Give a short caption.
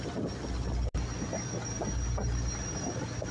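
Wind buffeting the microphone on a boat under way.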